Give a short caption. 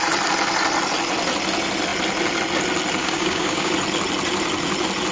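A homemade model V8 engine driven by electromagnetic coils, running steadily with a fast mechanical clatter from its coils, contact rollers and moving parts.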